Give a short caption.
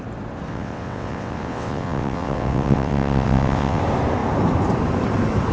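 A car passing by.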